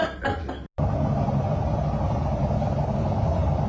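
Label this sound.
boat motor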